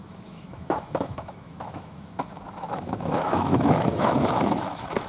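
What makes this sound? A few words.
skateboard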